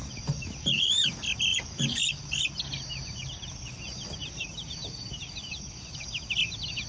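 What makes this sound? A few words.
chick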